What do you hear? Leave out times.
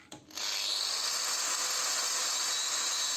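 Light clicks and clatter of metal parts handled on a steel workbench.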